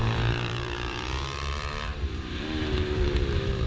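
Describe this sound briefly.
Pit bike engine ridden hard, revving up and easing off over and over.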